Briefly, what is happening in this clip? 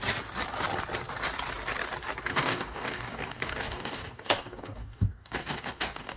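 Packaging and paper items being handled.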